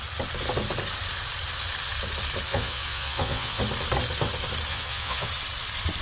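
Bacon, black pudding and flat sausage sizzling in a frying pan with a steady hiss, with scattered light taps and scrapes of a slotted spatula turning the food in the pan.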